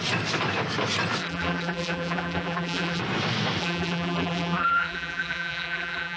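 Steam locomotive passing with a rapid, irregular clatter, then a long steady whistle blast that begins about five seconds in, rising slightly as it opens.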